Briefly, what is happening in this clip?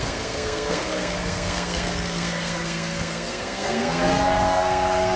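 The twin-cylinder two-stroke DLE 111cc gasoline engine of a radio-controlled Sbach aerobatic plane running in flight. It holds a steady low drone.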